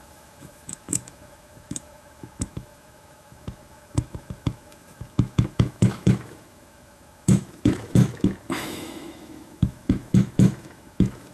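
Small parts of a disassembled American Lock 1100 padlock clicking and tapping as the brass plug and the lock body are handled and set down on a work mat: scattered sharp clicks, few at first and coming thick and fast in the second half, with a short scraping rustle about eight and a half seconds in.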